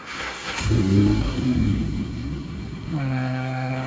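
A 2011 Mazda 3's 2.0-litre four-cylinder engine cranking briefly and starting, heard from inside the cabin. The revs flare about a second in, then settle to idle. A steady buzzing tone joins near the end.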